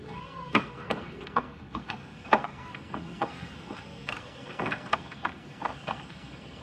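Irregular small clicks and knocks of a keyboard's circuit board and plastic connectors being handled and fitted back into the opened chassis, about a dozen over the seconds.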